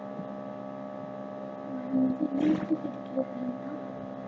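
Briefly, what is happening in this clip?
Steady electrical hum made of several even tones, with a few knocks and clicks from handling a small paint tin on a wooden table.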